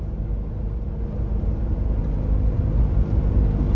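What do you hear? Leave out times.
Cummins X15 diesel engine of a Peterbilt 389 truck heard from inside the cab: a steady low drone that grows gradually louder.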